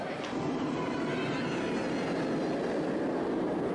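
Shambhala roller coaster train running on its track: a steady loud rumbling rush that swells about half a second in.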